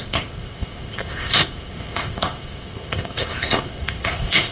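Magnetic stacking rings clicking against each other and tapping down on a wooden desk as they are taken off their post one at a time: about ten sharp, irregular clicks, the loudest near the end.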